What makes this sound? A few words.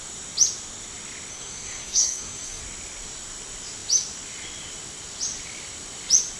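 bird and insects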